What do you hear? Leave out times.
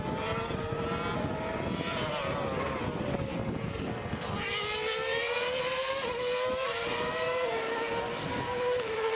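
Ferrari 150° Italia Formula One car's 2.4-litre V8 running at high revs as it passes and accelerates away.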